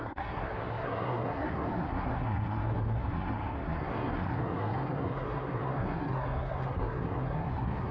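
Steady traffic noise with a low engine hum that rises slightly in pitch about halfway through; the sound cuts out for an instant just after the start.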